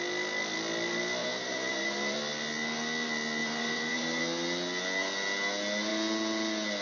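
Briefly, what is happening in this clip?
Low-impedance fuel injector on a test bench, pulsed by a function generator through a VersaFueler injector driver, buzzing at its firing rate.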